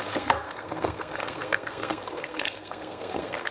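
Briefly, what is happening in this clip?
Green curry chicken boiling hard in a stainless steel pot as it cooks down, the liquid bubbling with many small irregular pops, while a wooden spoon stirs through the chicken pieces.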